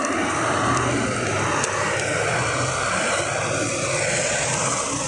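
A heavy vehicle's engine and tyres running past close by on the highway, a steady drone whose hiss grows toward the end as it comes alongside.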